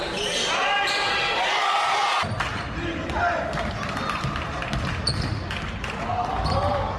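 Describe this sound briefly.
Game sound from an indoor basketball game in a gym: a basketball bouncing on the court and players and spectators calling out, no clear words.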